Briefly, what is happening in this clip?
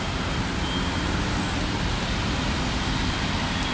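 Steady rumble of road traffic from a busy intersection.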